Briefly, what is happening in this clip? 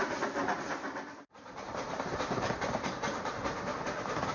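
15-inch gauge steam locomotive Spirit of Adventure approaching and passing, its chuffing exhaust and wheels on the rails growing steadily louder to a peak.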